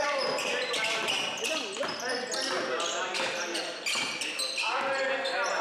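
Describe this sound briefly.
A basketball bouncing on a hardwood gym floor during play.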